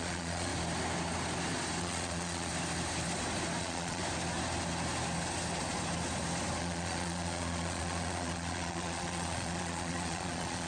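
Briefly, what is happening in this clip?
Kubota DC-105X combine harvester running steadily under load, cutting and threshing rice: a steady diesel engine drone mixed with dense threshing and straw-throwing noise.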